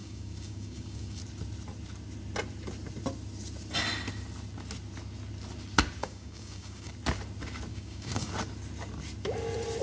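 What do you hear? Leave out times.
Restaurant kitchen work sounds.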